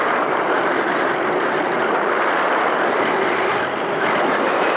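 Air rushing past the onboard camera of an EasyGlider Pro RC glider in flight: a steady wind noise that dips briefly about four seconds in, then swells again.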